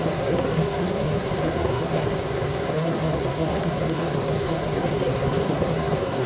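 Steady hum of a running kitchen appliance motor, even and unchanging.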